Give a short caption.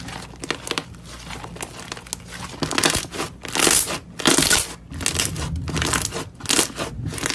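White fluffy slime with small foam beads being stretched and pressed by hand: sticky crackling and tearing.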